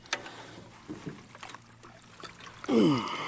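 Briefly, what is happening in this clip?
Two sharp knocks of fishing gear against the jon boat, over faint wind and water.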